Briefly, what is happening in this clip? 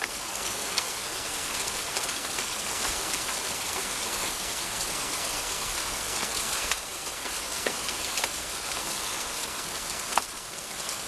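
Hailstorm: hailstones pelting wet paving and grass in a dense, steady hiss, with many sharp individual clicks of stones striking the ground.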